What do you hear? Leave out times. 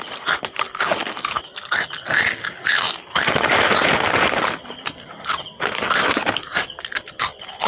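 Crisp fish crackers being bitten and chewed close to the microphone: a run of sharp crunches and snaps.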